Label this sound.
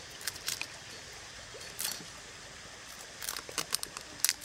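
knife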